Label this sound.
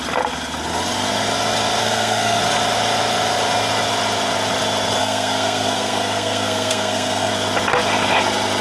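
aircraft engine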